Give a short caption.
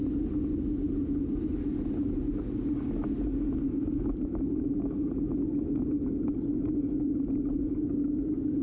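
Steady rumble of riding a bicycle on city pavement, picked up by a bike-mounted camera, with wind on the microphone and light rattles from bumps in the road.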